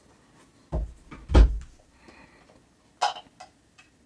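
A few dull knocks and thumps, the loudest about one and a half seconds in, then a sharper clack and some light clicks: a CPU box and its packaging being handled and opened.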